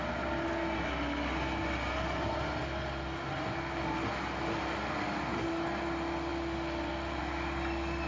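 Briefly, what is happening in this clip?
John Deere 325G compact track loader's diesel engine running steadily under load as the machine pushes and grades gravel, with a constant engine tone.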